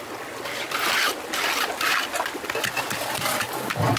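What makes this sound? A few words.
stream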